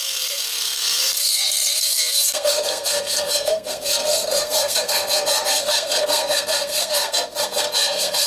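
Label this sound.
angle grinder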